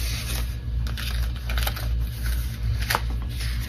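Paper pages of a handmade junk journal being turned and pressed flat by hand: soft rustling with a few short clicks and taps.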